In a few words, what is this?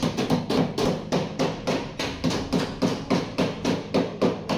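hammer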